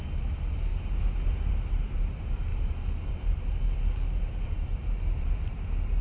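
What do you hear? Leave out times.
Steady low rumble of harbour ambience at the water's edge.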